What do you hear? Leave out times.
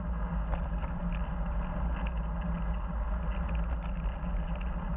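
Mountain bike riding down a dusty, rocky dirt trail: a steady heavy rumble of wind on the microphone and tyres on gravel, with scattered clicks and rattles from stones and the bike.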